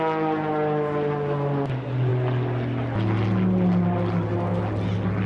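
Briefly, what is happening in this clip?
Single-engine propeller race planes flying low past the listener.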